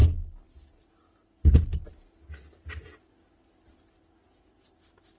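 Parts of an old Makita impact wrench being fitted back together by hand: two sharp knocks about a second and a half apart, then a couple of lighter taps, as the greased gear housing is worked onto its gear.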